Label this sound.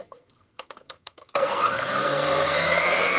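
hand mixer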